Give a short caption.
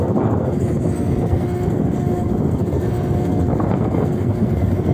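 Ship's engine and deck machinery running steadily: a constant, loud drone with a steady hum through it.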